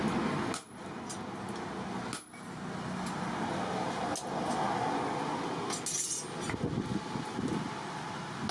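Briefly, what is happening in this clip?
Blacksmith's hand hammer striking red-hot steel on a small anvil.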